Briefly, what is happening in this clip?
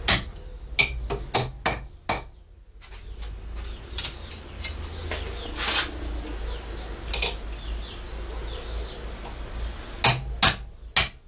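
Hand hammer striking steel on a steel block with a bright metallic ring, in irregular groups of two to four blows with pauses between.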